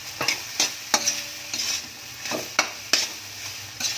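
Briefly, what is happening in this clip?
Food frying in a metal wok with a low, steady sizzle.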